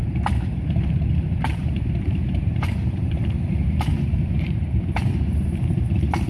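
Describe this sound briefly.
Pipe band drum taps keeping the marching step.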